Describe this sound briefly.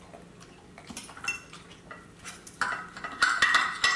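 A steak knife sawing through a raw steak on a ceramic plate in several bursts of quick strokes, with the metal knife and fork clinking and scraping on the plate; a few sharp single clinks come in between.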